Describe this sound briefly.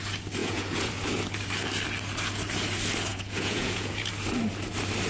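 Nylon shell of a goose-down sleeping bag and its stuff sack rustling and crinkling in uneven bursts as the bag is pulled out of the sack and lifted.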